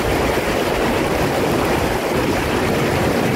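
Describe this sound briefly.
Rocky mountain stream flowing, a steady, even rush of water.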